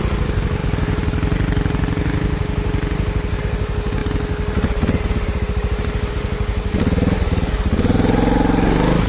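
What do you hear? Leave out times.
Single-cylinder trials motorcycle engines running at low revs.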